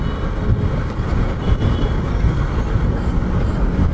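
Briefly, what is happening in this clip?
Motorcycle on the move, its engine and road rumble mixed with heavy wind noise over an action camera's microphone.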